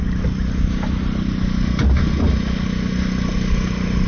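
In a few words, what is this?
motor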